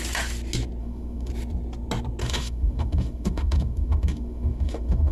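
Metal spoon stirring gelatin powder into hot milk in a plastic container, tapping its sides in irregular light clicks. The sound cuts off abruptly near the end.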